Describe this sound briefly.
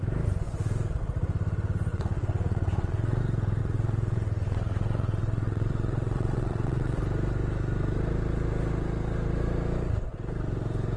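Bajaj Dominar 400's single-cylinder engine running as the motorcycle pulls away.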